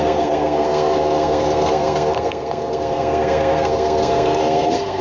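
Dirt bike engine idling steadily close by; about five seconds in its pitch dips and settles slightly lower.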